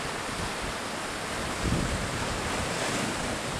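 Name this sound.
surf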